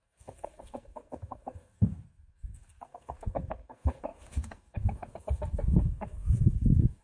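Rabbits mating: rapid runs of short, clucking honk-grunts, the courtship sound of a buck pursuing a doe. From about halfway on there are low thuds and rustling in the hay.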